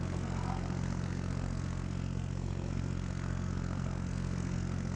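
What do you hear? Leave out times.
An engine idling steadily close by.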